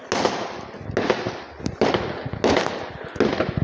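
New Year fireworks going off all around: about ten sharp bangs at uneven intervals, some in quick clusters, each trailing off in an echo.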